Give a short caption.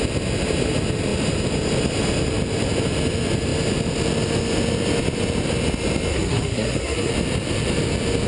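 Motorcycle cruising at steady highway speed: wind rushing over the microphone with a steady engine drone held underneath, no gear changes or revving.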